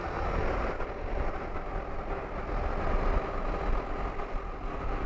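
Motorcycle on the move at road speed: a steady rush of wind and road noise on the rider's microphone, with the engine running underneath.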